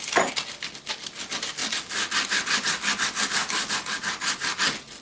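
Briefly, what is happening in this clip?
Sanding sponge rubbed rapidly back and forth over a cured urethane-foam patch on the plastic corner of a cooler lid, smoothing the repair.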